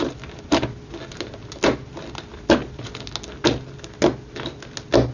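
Fingers poking and pressing a soft pink slime studded with small beads, giving a run of sharp, crackly pops and squelches, about a dozen at an uneven pace.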